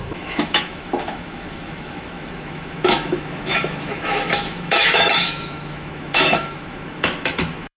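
Stainless steel plate and pan clinking and clanking against each other as the pan is covered and set over the flame. The knocks come irregularly, with a louder cluster about four and a half seconds in, over a faint steady hum.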